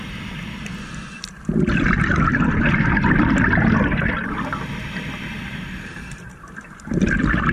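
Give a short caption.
Scuba regulator breathing underwater.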